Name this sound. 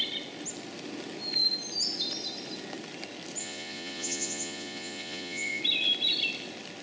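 hermit thrush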